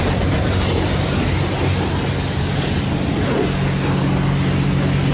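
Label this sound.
pressure washer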